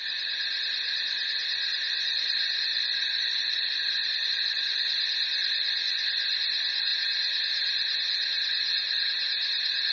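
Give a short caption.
Night chorus of crickets.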